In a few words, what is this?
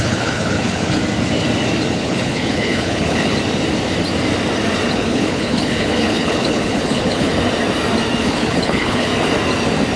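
passenger train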